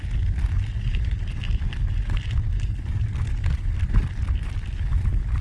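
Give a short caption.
Wind rumbling steadily on the microphone while moving along a gravel trail, with a constant crunch and scattered ticks from the trail surface underfoot or under the wheels.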